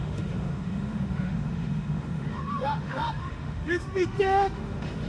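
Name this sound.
voices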